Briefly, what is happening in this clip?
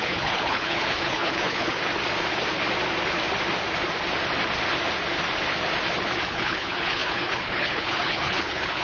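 Shower running: a steady spray of water pouring from a shower head.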